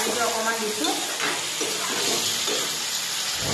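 Vegetable curry sizzling in an iron kadai while a metal spatula stirs it, scraping against the pan in irregular strokes over a steady frying hiss.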